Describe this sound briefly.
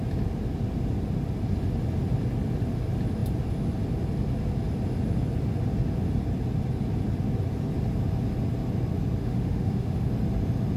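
Steady road and engine rumble of a car cruising on a highway, heard from inside the cabin.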